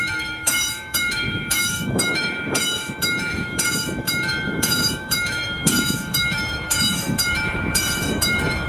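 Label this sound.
crossing bell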